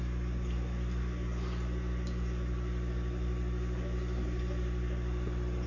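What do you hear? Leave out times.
Steady low electrical hum of an aquarium pump, with a faint hiss above it.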